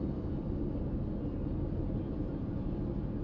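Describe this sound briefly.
Steady low rumble of a car driving at road speed.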